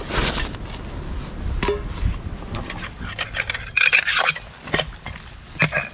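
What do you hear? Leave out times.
Nylon tarp and rucksack fabric rustling and rubbing as a rucksack is unpacked and a tarp pulled out, with several sharp clicks in between.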